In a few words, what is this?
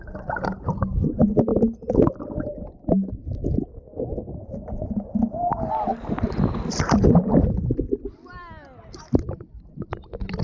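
ocean waves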